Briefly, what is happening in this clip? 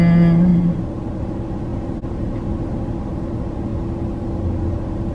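Inside a stopped car, with the car's low rumble and a constant hum.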